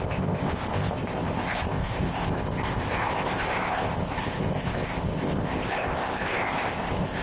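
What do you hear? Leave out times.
Indian Railways express train (the 15548 Jaynagar Antyodaya Express) running through a station without stopping.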